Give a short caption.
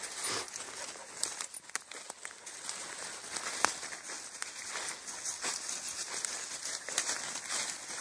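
Footsteps crunching through dry fallen leaves, with a dog panting.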